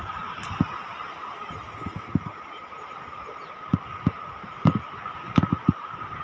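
Handling noise on a phone's microphone: irregular soft low thumps, thicker in the second half, over a steady hiss.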